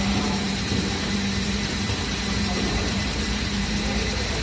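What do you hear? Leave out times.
Injection moulding machine running with the mould clamped shut mid-cycle: a steady low hum over even machine noise.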